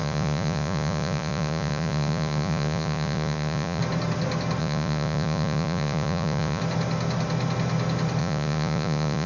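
Engine of a Manitex 50128 boom truck running steadily, heard from inside the crane cab. It is driving the hydraulics while the hook is hoisted up.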